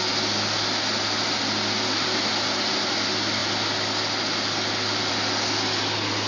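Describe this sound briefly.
A machine running steadily at constant speed, with a strong, even hum under a broad whirring noise that does not change.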